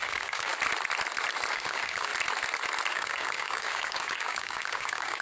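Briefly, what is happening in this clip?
Audience applauding.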